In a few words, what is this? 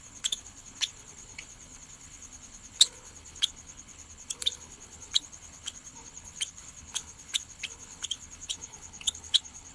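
bird beak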